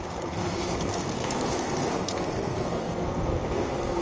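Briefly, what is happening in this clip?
Wind buffeting the microphone and road noise from a bicycle ride on a paved street, with knocks and rattles from the handheld camera and bike.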